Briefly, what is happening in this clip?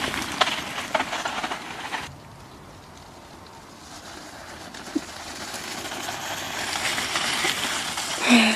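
Mountain bike tyres rolling over leaf-litter and dirt, the noise swelling as the bike passes close.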